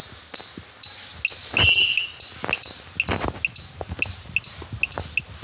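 Typing on a Samsung smartphone's on-screen keyboard: a string of short, sharp key clicks at about two to three a second, unevenly spaced.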